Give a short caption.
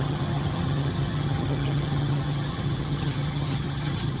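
Motor-vehicle traffic rumbling and swelling as vehicles pass.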